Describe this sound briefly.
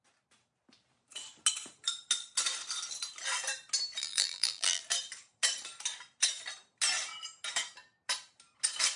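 Pieces of aluminum chair tubing clattering and clinking against each other and the concrete floor as they are handled and gathered up.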